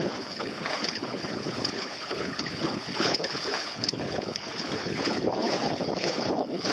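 Wind buffeting the microphone over the rush and slap of choppy seawater against a small moving boat, swelling and easing irregularly.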